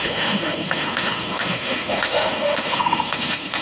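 A chalk stick tapping and writing on a small wooden-framed chalkboard, about eight sharp clicks at irregular intervals as the strokes start.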